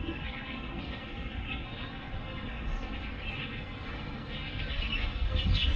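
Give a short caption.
Small birds chirping on and off.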